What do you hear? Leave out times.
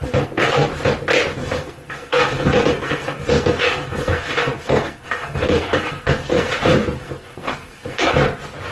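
Flour dough for boiled dumplings being kneaded by hand at a kitchen counter.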